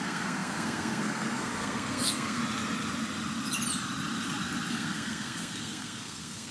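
Steady outdoor background noise, like distant traffic or wind, with two short high squeaks about two and three and a half seconds in.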